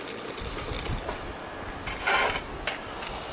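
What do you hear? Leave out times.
A porcelain teapot being handled at a metal samovar.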